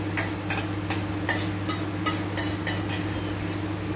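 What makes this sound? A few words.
spoon and bowl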